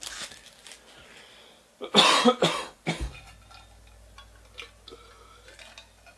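A man coughing, a short burst of two or three coughs about one and a half seconds in. Faint light clicks and rustles follow.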